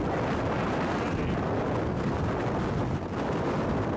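Strong wind close to a tornado buffeting the microphone: a loud, steady rush of noise.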